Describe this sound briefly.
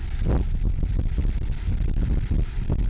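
Wind buffeting the microphone on a moving boat: a loud, rough low rumble with irregular thumps.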